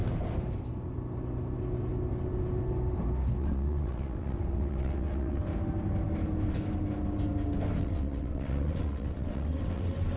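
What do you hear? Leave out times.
New Flyer Xcelsior city bus under way, heard from inside the cabin.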